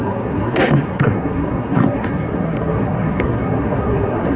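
Printed-paper kamikara pop-up robot toy being flipped open in the hands: two sharp paper snaps about a second in, then a couple of softer paper rustles, over a steady background hiss.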